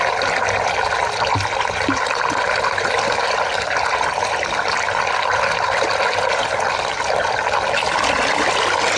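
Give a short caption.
Water draining through a hole in a large whirlpool vortex: a steady rushing, splashing swirl.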